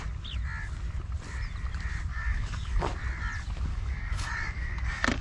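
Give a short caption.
A flock of babblers chattering: harsh, nasal calls repeated in short runs.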